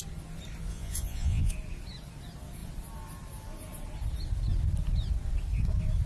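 Low rumble of wind and handling on a phone microphone, growing louder over the last couple of seconds, with a few sharp clicks near the start and faint bird chirps in the background.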